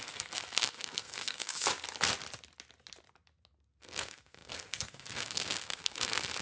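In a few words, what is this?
bag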